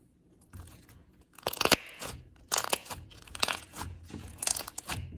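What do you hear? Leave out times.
Translucent pink glitter slime being squeezed, poked and stretched by hand, giving a fast, irregular run of crackling pops and clicks.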